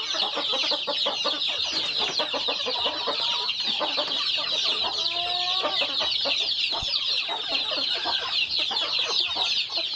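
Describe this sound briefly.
A chorus of many young chicks peeping continuously in high, rapid chirps, with lower clucking calls mixed in beneath.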